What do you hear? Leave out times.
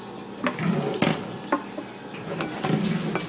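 A bowl and dishes handled on a kitchen counter: scattered clinks and knocks.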